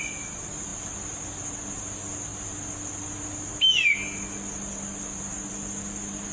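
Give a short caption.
A hawk screaming.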